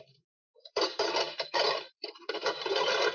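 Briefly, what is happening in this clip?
Dishes and cutlery clinking and clattering in irregular bursts, as of dishes being washed.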